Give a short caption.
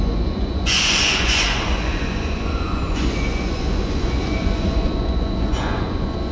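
Kintetsu 9020 series electric train rumbling as it pulls in and stops at an underground platform.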